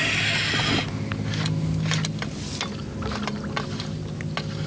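Boat motor humming steadily while a fishing reel gives scattered sharp clicks as a hooked fish is played; a brief hissing rush in the first second.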